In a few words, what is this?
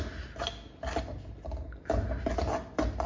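spatula in pan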